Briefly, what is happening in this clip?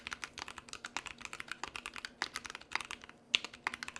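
Continuous fast typing on a CannonKeys Rekt1800 mechanical keyboard with Lilac tactile switches lubed with 205g0 and filmed, on an FR4 plate, with GMK keycaps: a dense, unbroken stream of keystroke clacks.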